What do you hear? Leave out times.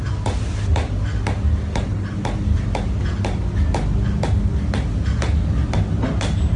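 Tok Sen hammer massage.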